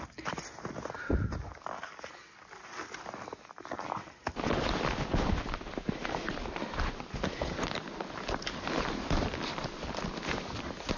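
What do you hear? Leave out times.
Footsteps of hiking boots in fresh snow, an irregular series of steps.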